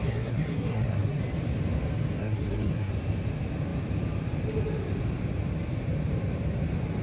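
Boeing 787-9 airliner's GEnx-1B turbofan engines idling as it rolls slowly up to the gate: a steady low rumble.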